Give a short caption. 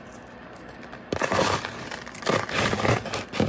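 Homemade paradichlorobenzene moth bars being crushed by hand, crunching and crumbling into coarse crystals in bursts of crisp crackling.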